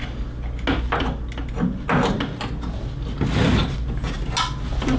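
A few separate light clicks and knocks, the strongest about two seconds in, as a flat-screen TV's power cord is handled and plugged in.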